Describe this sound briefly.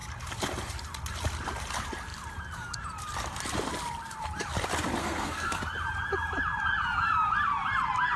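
Emergency vehicle siren wailing.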